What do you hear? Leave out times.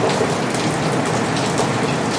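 Steady rain falling: an even hiss dotted with many small, sharp drop hits.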